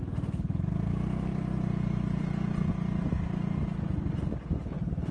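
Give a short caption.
Motorcycle engine running steadily while riding along, with a couple of short knocks from the ride.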